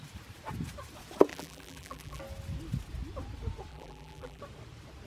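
Backyard chickens clucking, with a single sharp click about a second in.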